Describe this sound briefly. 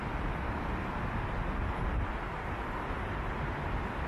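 Steady city ambience dominated by vehicle noise: a continuous low rumble and hiss with no single event standing out.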